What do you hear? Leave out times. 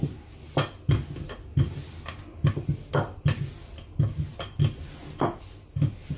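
Wooden rolling pin rolling out dough on a countertop.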